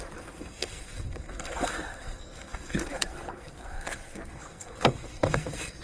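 A hooked fish splashing and thrashing at the surface beside a plastic kayak, with irregular knocks and clatter against the hull, the sharpest about four and a half seconds in.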